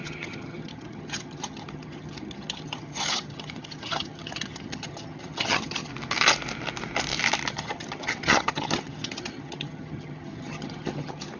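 Foil wrapper of a 2020 Legacy football card pack crinkling and tearing as it is peeled open by hand, with a run of sharp crackles that thins out near the end.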